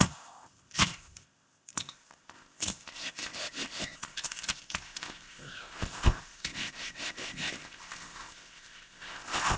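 Hand saw rasping through a small spruce trunk in quick strokes, with sharp cracks and snaps of the wood and branches as the tree gives way, one loud crack about six seconds in and a crash through branches near the end.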